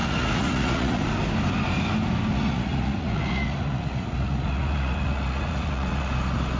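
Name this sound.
tractor engine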